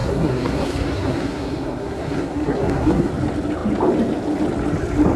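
Wind and water lapping against a small boat's hull on a choppy sea, over a steady low hum.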